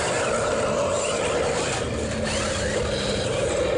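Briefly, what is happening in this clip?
Radio-controlled model trucks driving on sand.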